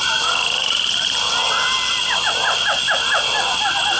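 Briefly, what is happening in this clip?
A frog and insect chorus.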